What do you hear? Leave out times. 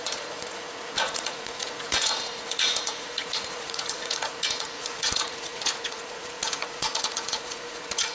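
Irregular metallic clinks and knocks from hand work on a riding mower's drivetrain, as the drive belt is worked off and the transmission is freed.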